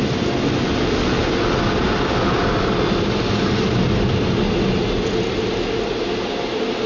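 PDQ Tandem automatic car wash on its flash-dry pass: the dryer blowers and rinse spray give a steady rushing roar with a low rumble, heard from inside the car. It eases off and thins out near the end.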